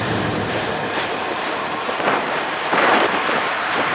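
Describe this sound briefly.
GE ES44AC diesel-electric locomotive with a twelve-cylinder GEVO engine passing.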